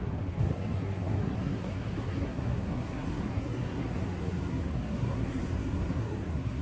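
Steady city street ambience: a constant low rumble of traffic with a general wash of street noise.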